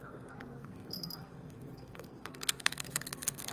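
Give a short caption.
A cat biting and crunching a cracker held in a hand.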